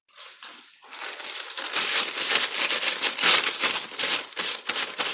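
Crinkling, rustling handling noise close to the microphone, starting faint and building about half a second in into quick, irregular strokes.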